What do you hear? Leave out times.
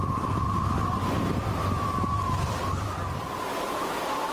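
Sailing yacht's engine running with a steady low hum under wind noise and a wavering high whistle.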